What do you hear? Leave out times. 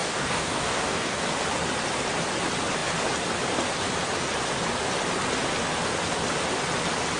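Steady, even rushing noise that does not change: the masking bed of a subliminal track, under which voiced affirmations are layered.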